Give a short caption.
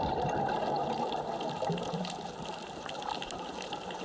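Scuba diver breathing through a regulator underwater: a brief hiss on each inhale.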